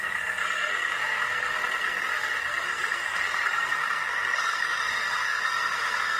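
Electric drive motors, gearboxes and hydraulic pumps of 1/14-scale RC construction models running with a steady whine, joined by a higher thin whine for about two seconds near the end.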